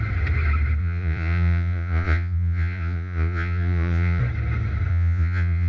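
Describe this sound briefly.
Polaris RZR XP Turbo's turbocharged twin-cylinder engine under hard racing throttle, revving up and falling back repeatedly.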